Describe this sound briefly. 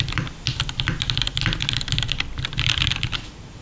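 Continuous fast typing on a custom tenkeyless mechanical keyboard: lubed SP-Star Polaris White linear switches on a polycarbonate plate, burger top mount with no foam, GMK Ursa doubleshot ABS keycaps, giving a quick stream of key clacks.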